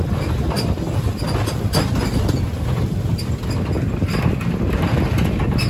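Open-backed truck driving on a rough dirt track: a steady low rumble of engine and road, with the metal bed and railing rattling and knocking irregularly.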